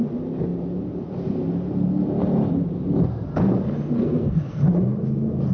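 Fountain powerboat's engines running hard, their pitch rising and falling as the boat crosses waves, over the hiss of spray. There is one sharp slap about three seconds in.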